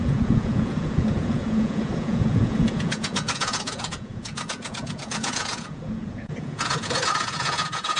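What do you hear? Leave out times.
Scattered knocks and crackles as loose bark is torn off a large log on a wood lathe.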